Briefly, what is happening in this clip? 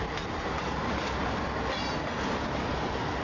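ALCo RSD16 diesel locomotive hauling a freight train past at speed, engine running under load. The wheels clatter over the rails.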